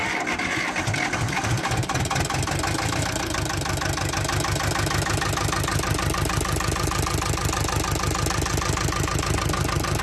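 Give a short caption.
Ursus C-330 M tractor's two-cylinder diesel engine.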